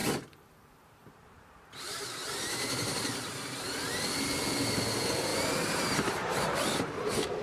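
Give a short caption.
Cordless drill drilling in two spells.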